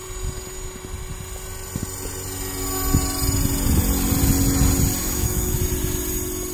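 Tarot 450 electric RC helicopter in flight, its motor and rotors giving a steady hum with a high whine above it. Irregular low buffeting rumbles on the microphone, loudest about halfway through.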